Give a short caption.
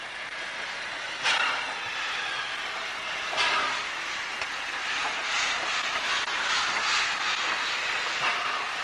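Steam locomotive with its train running slowly past at close range.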